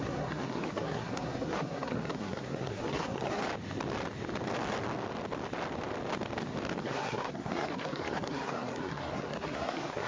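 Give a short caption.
Steady, loud wind noise buffeting the microphone of a camera moving along the road.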